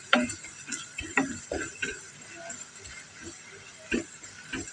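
Wooden spoon stirring onions and spices frying in a nonstick kadai, knocking and scraping against the pan in irregular strokes about once or twice a second, over a faint steady sizzle of the oil.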